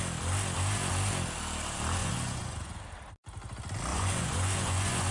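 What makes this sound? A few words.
motorcycle engine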